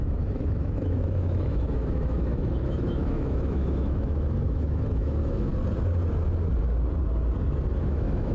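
Honda ADV 160 scooter under way, its single-cylinder engine running steadily beneath a loud, uneven rumble of wind and road noise on the microphone.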